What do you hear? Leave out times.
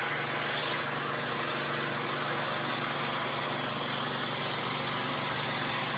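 A steady mechanical drone with a low hum and a constant hiss, running evenly without change.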